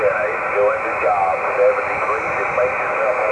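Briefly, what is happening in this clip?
A distant ham radio station's voice reply heard through a small HF transceiver's speaker: thin, band-limited single-sideband audio, the words faint and unclear under a steady hiss of band noise.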